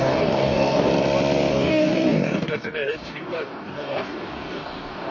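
Two-stroke petrol engine of a 1:5-scale FG RC car running at high, steady revs, then the revs fall away about two seconds in as the car slows and stops. Short exclamations are heard after it drops.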